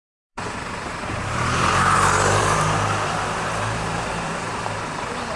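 A road vehicle's engine running close by. It cuts in abruptly about half a second in, grows loudest a second or so later, then settles to a steady hum.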